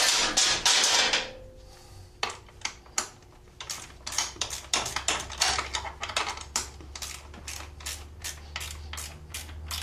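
Ratchet wrench clicking in quick, even strokes, about three or four clicks a second, as a bolt is turned. A loud rushing noise comes before the clicking, and another swell of noise follows it near the end.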